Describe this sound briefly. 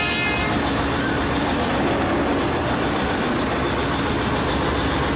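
Steady, loud machinery noise of a P&H electric mining shovel at work.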